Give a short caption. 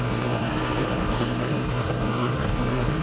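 Tractor diesel engine running steadily under load, pulling a disc harrow through the soil at an even engine speed.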